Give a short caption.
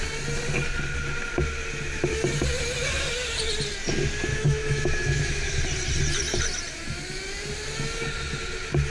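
Go-kart motor whining, its pitch rising and falling as the kart speeds up and slows through the corners, over a steady low rumble with scattered knocks and some tyre squeal.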